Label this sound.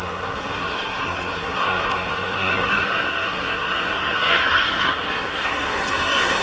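tugboat engine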